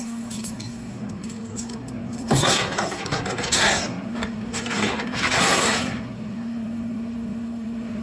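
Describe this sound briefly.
Flatbed tow truck running with a constant hum.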